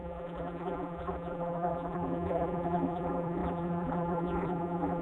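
Outdoor ambience: faint, scattered bird chirps over a steady rushing background noise that swells in the middle.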